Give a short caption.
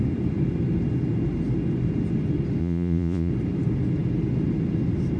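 Cabin noise of a Boeing 737-800 in flight: a steady low rumble of engines and airflow heard from inside the cabin, with a faint steady hum.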